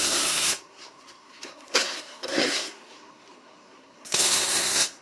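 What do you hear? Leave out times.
MIG welder laying tack welds on 1/8-inch flat steel plate.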